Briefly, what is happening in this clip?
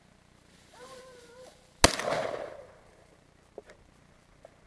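Hunting dogs baying in short calls.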